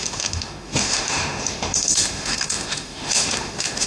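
Paper wrapper of a roll of Love Hearts sweets crinkling as it is handled, with scattered sharp crackles, the loudest about two seconds in and again just past three seconds.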